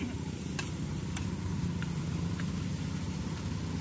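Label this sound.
traffic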